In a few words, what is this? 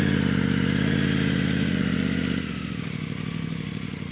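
motorcycle engine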